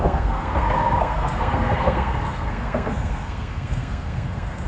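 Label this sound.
horn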